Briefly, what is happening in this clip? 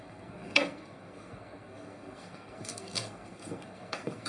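Kitchen knife slicing dragon fruit on a wooden cutting board: scattered sharp taps and knocks of the blade and fruit against the board.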